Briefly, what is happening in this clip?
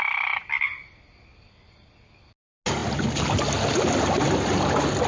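A frog croaking.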